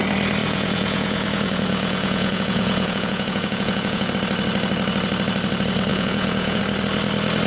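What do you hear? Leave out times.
Yamaha Cute CN50 scooter's 50cc two-stroke single-cylinder engine idling steadily, a fast, even popping from the exhaust.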